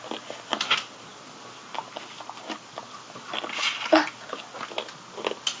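A toddler chewing animal crackers: faint crunching and small mouth clicks. About three and a half seconds in there is a short rustle as a paper napkin is wiped across his face.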